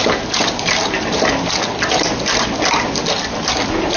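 A dog lapping water from a bowl: a steady run of quick wet laps, about four or five a second.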